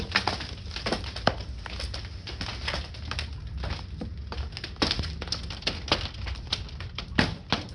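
Backyard rink ice cracking and popping under a fresh flood on a cold night: pressure cracks. Irregular sharp clicks and pops come several a second, with a few louder cracks among them.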